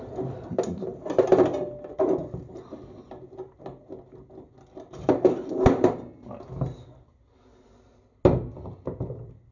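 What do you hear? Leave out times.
Metal parts of a dismantled bench grinder being handled on a workbench: the motor housing with its stator and the sheet-metal cover clatter and scrape, with several sharp knocks.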